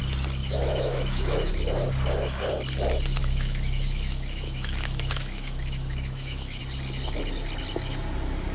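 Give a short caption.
Outdoor animal ambience.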